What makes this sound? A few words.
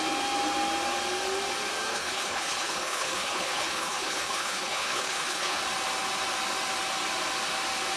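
cooling fan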